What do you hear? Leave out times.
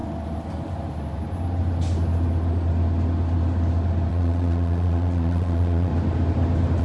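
Low, steady drone of a 2023 New Flyer Xcelsior XD40 transit bus under way.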